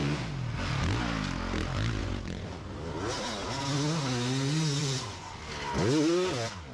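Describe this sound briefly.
Dirt bike engines revving hard and letting off again and again, the pitch rising and falling with the throttle as the bikes climb and drop through rough ground.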